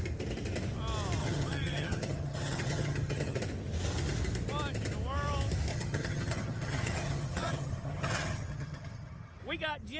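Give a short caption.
CSX double-stack container train passing close by at speed, its wheels rumbling and clicking steadily over the rail joints.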